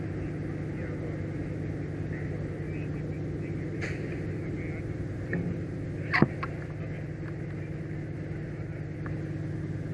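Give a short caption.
Large vehicle's engine idling steadily with a low hum.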